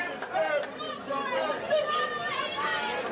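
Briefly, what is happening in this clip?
Spectators' voices talking and shouting over one another in a dense, continuous babble.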